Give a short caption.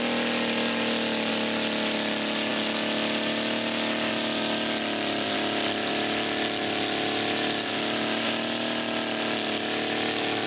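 Echo SRM-266T string trimmer's small two-stroke engine running after a carburetor replacement.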